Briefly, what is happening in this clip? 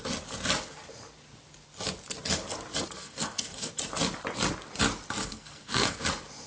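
Chef's knife cutting down an ear of fresh corn, kernels crackling and scraping off the cob in quick runs of strokes, with two short pauses.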